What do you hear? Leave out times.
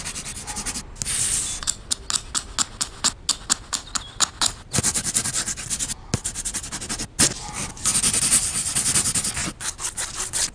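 Coloured pencil scratching on paper. First come a few separate knocks and scrapes.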